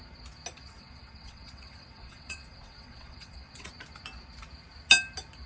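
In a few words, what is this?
cutlery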